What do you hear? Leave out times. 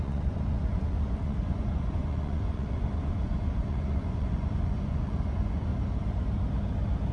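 Semi-truck's diesel engine idling, a steady low rumble heard from inside the cab, with a steady hiss of rain on the windshield and cab.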